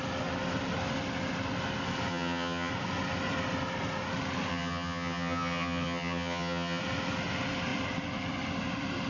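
Yanmar 850 rice combine harvester running steadily as it cuts, a loud, even engine drone with a steady tone held over it.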